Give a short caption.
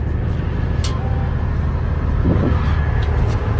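A truck engine idling steadily, with scattered metallic clicks and clanks of hand tools being handled.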